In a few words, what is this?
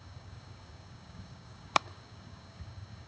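clicks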